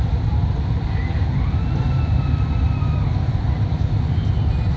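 Muscle car engines running with a loud, steady low exhaust rumble.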